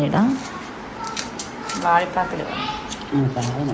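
A small knife slicing a green chilli held in the hand, a few light, crisp cuts as the rings drop into the bowl. A voice speaks briefly in the middle and near the end.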